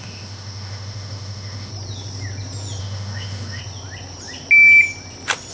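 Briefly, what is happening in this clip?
A shot timer gives one short beep.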